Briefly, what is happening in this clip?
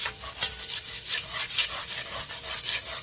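Chopped garlic sizzling in pork-roast drippings in a Dutch oven, with a spatula stirring and scraping over the bottom of the pot in many quick strokes.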